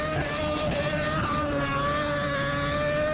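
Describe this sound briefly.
Four-rotor rotary engine of a Mazda RX-7 drift car at high revs.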